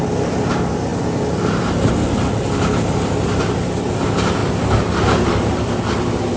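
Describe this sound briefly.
Plastic film grinder running while cutting film, its rotary blades chopping against the stationary blades: a steady motor and rotor hum with irregular crackling and clatter as pieces of film are cut.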